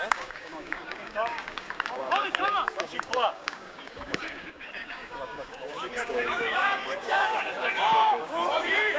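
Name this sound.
shouting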